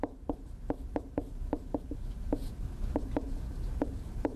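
Marker pen writing on a whiteboard: a run of short, irregular taps and strokes, several a second, as words are written out.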